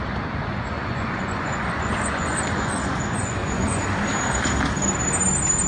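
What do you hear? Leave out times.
New Flyer D60LF articulated diesel bus approaching and pulling up to the curb, its engine a steady low drone that grows louder.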